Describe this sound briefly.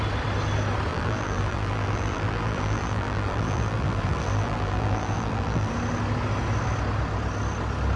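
Distant jet engines of an Airbus A320 on final approach, a steady rumble growing slowly louder as it comes closer.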